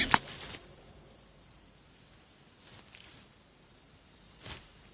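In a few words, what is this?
insects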